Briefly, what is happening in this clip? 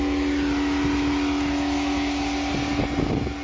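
Mercedes Sprinter van fitted with a five-litre Mercedes G-Class engine, idling steadily with an even hum over a low pulsing rumble.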